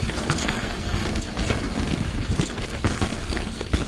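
Mountain bike rolling fast down a dirt and rock singletrack: tyres on the trail and a steady run of small rattles and knocks from the bike.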